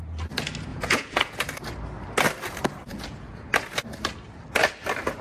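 Skateboard rolling, with a series of sharp clacks and slaps as the board pops and hits the ground during trick attempts: a few about a second in, then more spread out through the rest.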